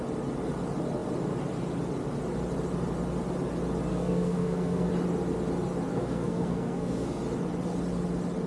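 A steady machine hum: a low drone with a couple of held tones over a hiss, swelling slightly about four seconds in.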